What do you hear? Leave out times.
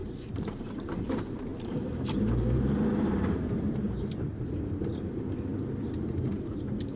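Bus engine running, heard from inside the moving bus, with a steady low drone.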